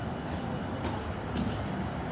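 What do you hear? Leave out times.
Steady city street traffic noise as an articulated city bus drives past through the junction and on down the street.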